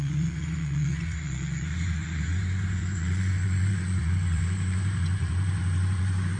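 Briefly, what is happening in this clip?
Toyota Land Cruiser engine running steadily under load while towing a disc harrow through dry soil.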